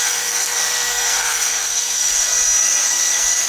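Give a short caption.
Angle grinder grinding a metal bracket with a harsh, loud grinding noise.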